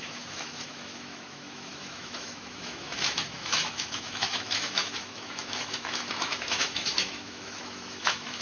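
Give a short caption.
Close-up eating sounds: chewing, and a plastic-gloved hand handling food in a paper box.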